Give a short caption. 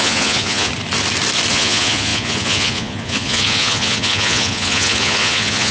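Water boiling hard in a stainless steel pot full of pineapple peels.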